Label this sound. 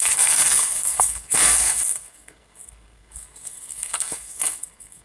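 undergrowth rustling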